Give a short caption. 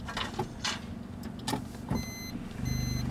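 Car engine running at low speed while reversing into a parking space.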